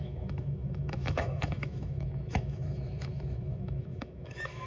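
Handling noise from a phone being set in place: light rubbing and small ticks with two sharp taps, about a second and a half and two and a half seconds in, over a steady low hum.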